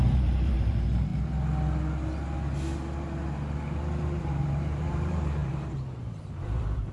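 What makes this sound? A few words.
diesel engine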